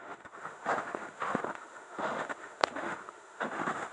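Footsteps crunching in snow, an irregular series of steps, with one sharp click about three seconds in.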